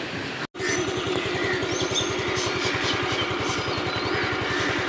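After a cut under a second in, a small engine idling with an even, rapid beat, with birds chirping high above it.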